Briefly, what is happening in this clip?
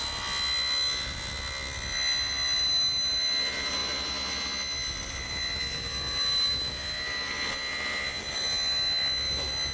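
Table saw with a thin-kerf carbide blade running with a steady, loud, high-pitched whine while ripping a thin mahogany plywood panel into a narrow strip.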